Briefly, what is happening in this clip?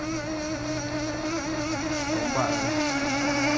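Small 3.5 cc two-stroke nitro engine of a radio-controlled boat running at high revs: a high, buzzing whine whose pitch wavers as the boat runs across the water.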